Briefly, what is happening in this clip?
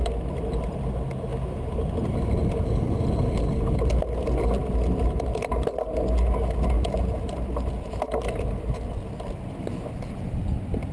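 Road bike being ridden on a paved path: a steady low rumble of riding noise.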